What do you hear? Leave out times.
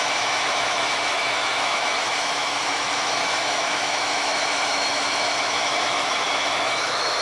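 Heat gun blowing steadily, a rush of air with a steady hum from its fan motor, as it shrinks sublimation shrink wrap tight around a mug.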